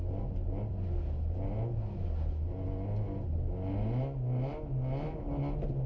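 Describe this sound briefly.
Citroën Saxo VTS rally car's 1.6-litre four-cylinder engine heard from inside the cabin, revving hard: its pitch climbs under acceleration and drops again with each gear change or lift, over and over.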